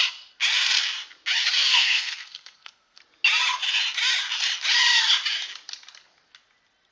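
Program-a-bot toy robot's small geared motors whirring and grinding in about five bursts as it turns and moves its arms, stopping about five and a half seconds in.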